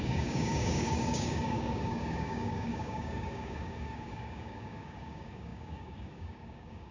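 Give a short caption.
Intercity Notte night train's passenger coaches rolling past: a steady rumble of wheels on rail with clickety-clack over the rail joints.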